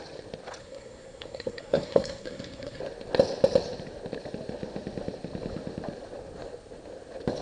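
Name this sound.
paintball marker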